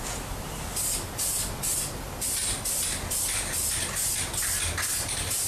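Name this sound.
spray can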